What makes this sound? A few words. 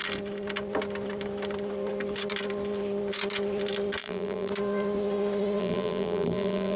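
hand tools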